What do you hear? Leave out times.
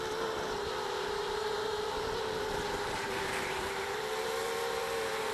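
Racing quadcopter's electric motors and propellers whining steadily in flight, the pitch wavering up and down with throttle.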